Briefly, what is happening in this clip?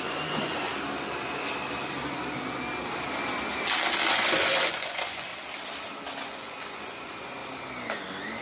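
Vacuum cleaner running steadily over carpet, its motor whine wavering and dipping in pitch.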